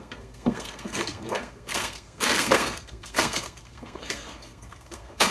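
Irregular clicks, knocks and rustles, about ten separate ones, with a longer, louder stretch of rustling about two and a half seconds in.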